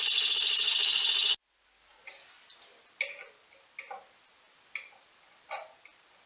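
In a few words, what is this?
hand file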